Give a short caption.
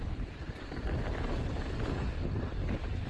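Wind buffeting the microphone over a mountain bike rolling fast down a loose gravel trail: tyres crunching and sliding on dirt and stones, with irregular knocks and rattles from the bike over bumps.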